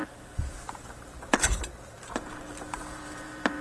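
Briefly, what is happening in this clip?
Hum and buzz from the Viking solid-state record player's amplifier and speaker, turned way up with no record playing: the noise the owner takes to be inherent in record players of this vintage.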